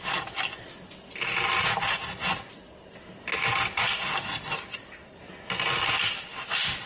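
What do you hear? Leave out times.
Kitchen knife slicing a red onion on a glass cutting board.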